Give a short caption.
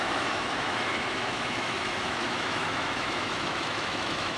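Heavy Scania trucks' diesel engines running as the trucks drive slowly past one after another.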